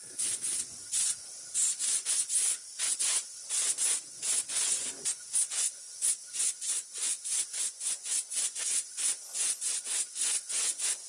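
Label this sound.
spray gun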